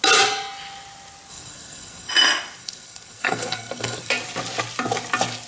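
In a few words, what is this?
cooking pot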